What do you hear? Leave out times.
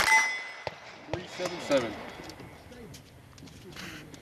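A shot timer's start beep.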